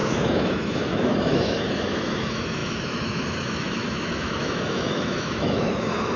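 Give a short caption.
Oxy-fuel gas torch flame hissing steadily while it heats a seized bearing race in a forklift axle to free it. A few small clicks come first.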